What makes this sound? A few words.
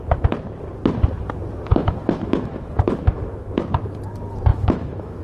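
fireworks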